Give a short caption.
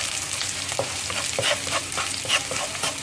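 Sliced onions, red chilies and curry leaves sizzling in a non-stick wok while a wooden spatula stirs and scrapes them, with scattered small clicks over a steady hiss.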